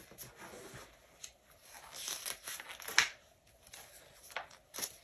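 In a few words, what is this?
book pages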